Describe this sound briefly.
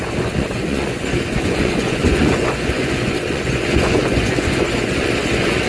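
Wind buffeting the microphone over a steady low mechanical hum.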